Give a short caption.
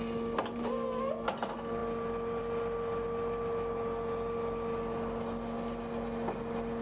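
Volumetric concrete mixer truck running with a steady mechanical hum from its engine and hydraulics while the mixing auger is lowered on its boom.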